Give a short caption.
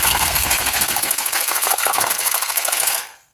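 Wire whisk beating eggs in a glass bowl.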